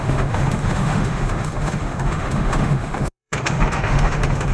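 Vehicle rolling slowly over a rough, rutted dried-mud road, heard from inside its covered cabin: a steady low rumble with rattling clicks. The sound drops out for a moment a little after three seconds in.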